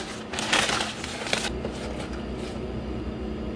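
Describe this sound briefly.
Orange plastic poly mailer crinkling and rustling as it is handled open and a wrapped package is pulled out, in quick irregular spurts.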